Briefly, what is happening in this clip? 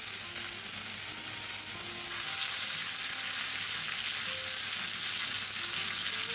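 Rolled, string-tied pork chashu searing in a hot iron frying pan.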